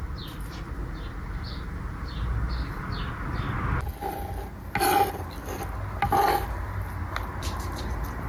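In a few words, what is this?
rooster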